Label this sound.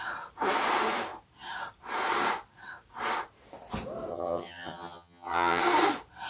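blowing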